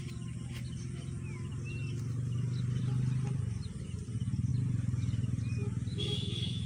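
A motor running steadily with a low, pulsing drone, with short bird chirps over it and a brief high buzz near the end.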